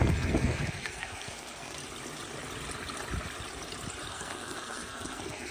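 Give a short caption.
Water trickling steadily, a small stream running hidden under the trailside grass and gorse.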